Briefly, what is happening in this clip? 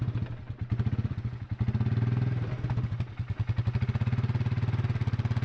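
A compact tractor's engine idling steadily.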